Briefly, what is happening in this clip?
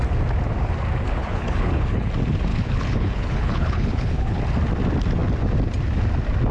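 Wind buffeting the action camera's microphone as a mountain bike descends a dirt track at speed, with tyres running over loose dirt and short knocks and rattles from the bike throughout.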